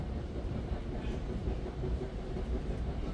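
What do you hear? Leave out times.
Steady low rumble heard from inside a passenger rail car as the train runs.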